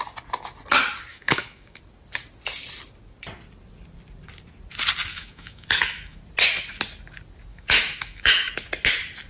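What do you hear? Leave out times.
Small plastic containers of craft beads and sprinkles being handled: a string of sharp plastic clicks from lids snapping open and shut, with short rattles of beads and sprinkles shaken out onto slime.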